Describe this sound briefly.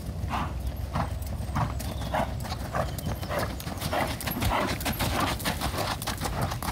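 A horse's hooves striking a sand arena surface in a steady, repeating rhythm of short, soft beats.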